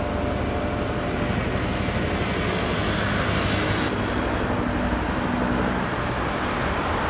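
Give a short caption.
Steady low mechanical rumble of distant engines, mixed with broad outdoor noise.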